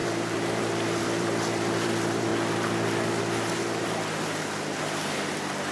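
Outboard motor of a coaching launch running steadily at low speed, with wind and water noise; the higher part of its hum fades about four seconds in.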